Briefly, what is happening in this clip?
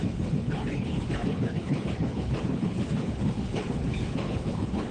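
Loud festival street-dance drumming: a percussion band keeps a dense, driving beat for the dancers, with crowd voices mixed in.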